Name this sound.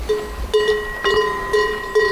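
sheep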